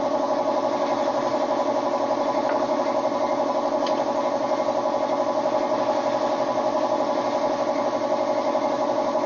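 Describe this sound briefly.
Air compressor running steadily with an even, unchanging drone, feeding air to a paint spray gun.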